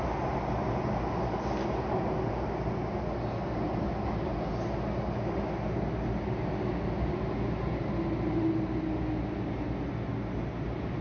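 MTR M-Train electric metro train running, heard from inside the passenger car: a steady rumble of wheels and running gear, with a faint whine that rises briefly about two-thirds of the way through.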